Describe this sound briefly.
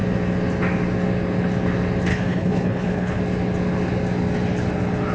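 Steady low electrical hum of running aquarium equipment, the air pump that keeps the tank bubbling for oxygen, under a faint even hiss.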